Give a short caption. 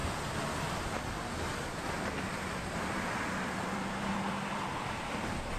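Steady rush of a large two-tiered fountain's splashing water mixed with downtown traffic, with brief vehicle horn toots over it.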